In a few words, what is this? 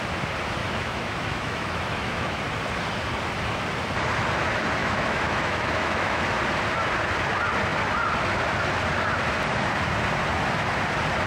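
wind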